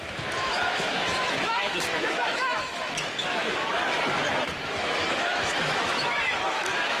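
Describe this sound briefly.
Arena game sound of a basketball game: the ball bouncing on the hardwood court and sneakers squeaking, over a murmuring crowd.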